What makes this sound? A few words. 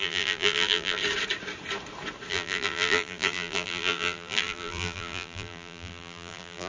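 cloth rubbing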